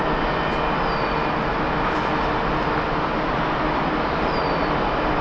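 Steady outdoor background noise: an even hiss with a faint steady hum running under it.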